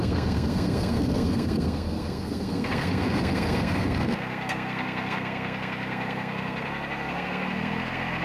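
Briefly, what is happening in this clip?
Road and wind noise inside a small car's cabin while it tows a trailer at about 20 mph.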